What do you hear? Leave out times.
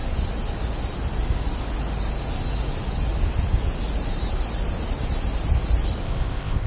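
High-pitched insect chorus.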